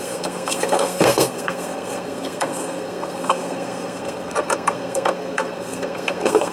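Hard plastic clicks and knocks as an inkjet printer's casing is handled with a screwdriver: a pair of sharp knocks about half a second in, then scattered light taps and clicks.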